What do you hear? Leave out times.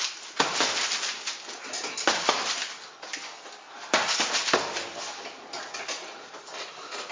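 Boxing gloves striking a heavy bag made of stacked car tyres wrapped in plastic film.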